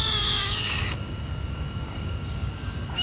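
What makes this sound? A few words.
cat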